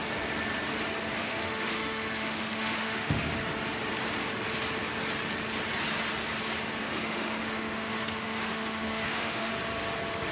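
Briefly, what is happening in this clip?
Horizontal hydraulic baler for shredded paper and cardboard running, its hydraulic power unit giving a steady hum over loud mechanical noise.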